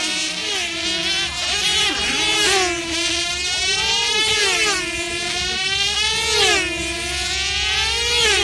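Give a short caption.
Screaming high-revving 2.5 cc diesel engine of an F2C team-race control-line model flying laps at full speed.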